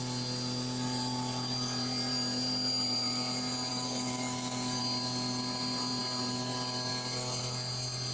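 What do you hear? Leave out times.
CNC router spindle running as its cutter mills a stone sculpture: a steady low hum with a high hiss that hardly changes.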